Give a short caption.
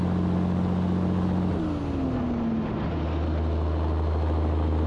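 Caterpillar diesel engine of a 1984 Peterbilt 362 cabover running at highway speed.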